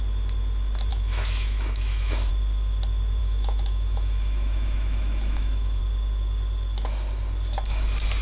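Computer keyboard keystrokes and clicks, irregular and scattered, as code is being edited. A steady low electrical hum runs underneath.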